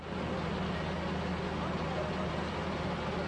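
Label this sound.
fire truck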